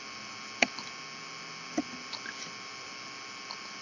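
Steady low electrical mains hum from the recording setup, broken by two short, sharp clicks about a second apart, a computer mouse being clicked.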